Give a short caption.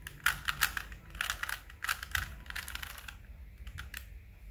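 Plastic layers of a 3x3 Rubik's cube clicking as they are turned by hand, in quick runs of several clacks with short pauses between: a sequence of turns carried out as a solving algorithm to place the last-layer corners.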